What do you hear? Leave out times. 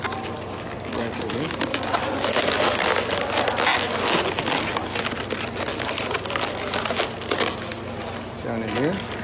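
Latex modelling balloons being twisted and handled, the rubber squeaking and rubbing in many short squeaks throughout.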